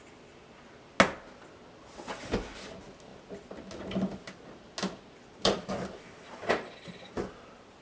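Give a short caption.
A taped cardboard shipping box being opened by hand: scattered taps and knocks.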